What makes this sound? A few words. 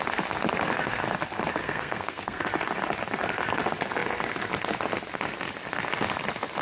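rain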